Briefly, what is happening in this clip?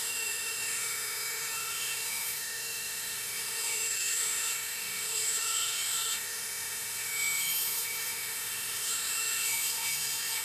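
Podiatry nail drill with a rotary burr grinding down a thick fungal toenail, thinning the nail.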